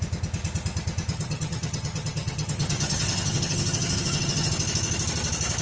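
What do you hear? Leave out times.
Freshly rebuilt Kohler Command CH16S engine on a Cub Cadet 2166 garden tractor running while it warms up after a cold start, as the tractor is driven.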